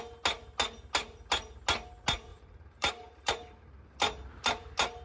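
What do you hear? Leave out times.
Hydraulic post driver of a tractor-mounted crash-barrier machine hammering a steel guardrail post into the ground.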